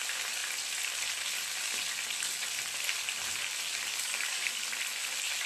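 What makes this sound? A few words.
frying chicken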